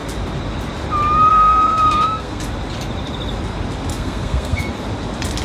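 One long whistled note, held steady for just over a second and rising slightly at the end, over faint outdoor background noise.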